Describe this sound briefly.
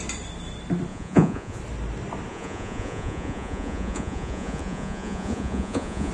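The metal clamp parts of a monitor stand knock and clink against each other and the wooden table edge as the clamp is fitted. There are a few separate knocks.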